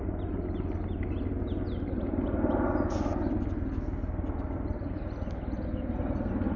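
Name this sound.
helicopter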